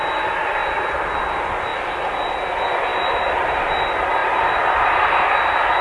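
Boeing 767-300ER airliner's two jet engines running at low power as it taxis, a steady rushing jet noise with a thin high whine. The noise swells gently in the second half.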